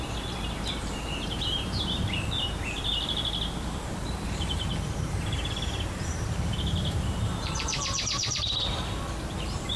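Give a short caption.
Small birds chirping and calling over a steady low background hum.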